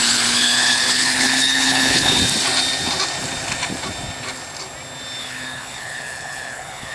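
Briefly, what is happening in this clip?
Hobbico Electristar RC plane's electric motor and propeller whining during the takeoff run, the pitch creeping slightly higher.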